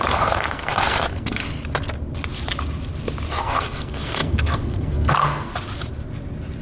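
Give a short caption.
Paper mailer envelopes and plastic packaging being torn open and crinkled by hand, in irregular bursts of rustling with a few sharp crackles.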